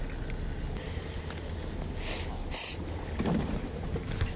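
Steady low rumble of a fishing boat's engine running, with wind on the microphone. Two short hissy bursts come about halfway through, then a dull thump and a sharp click near the end.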